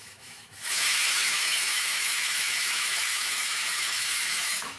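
Pressure cooker whistle: the weighted valve on the aluminium cooker lifts and releases steam in a loud, steady hiss. It starts sharply about a second in, holds for about four seconds, then dies away. It is the sign that the cooker has reached full pressure, one of the whistles counted while cooking the mutton.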